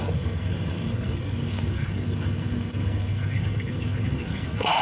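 Steady outdoor background with a low hum and a thin high tone, and a few faint bird chirps past the middle. Near the end, a short loud noisy sound stands out.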